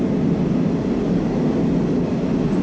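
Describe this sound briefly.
Moscow metro 81-760/761 "Oka" train running at speed between stations, heard inside the car: a steady rumble of wheels on rail and running gear.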